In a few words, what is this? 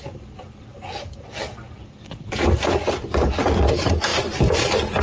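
paper bag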